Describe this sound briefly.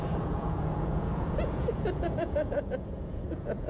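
Indistinct voices talking on and off over a steady low rumble.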